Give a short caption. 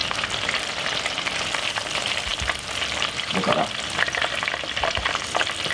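Breadcrumb-coated chicken pieces deep-frying in a pot of hot oil: a steady, dense crackle and sizzle of bubbling oil.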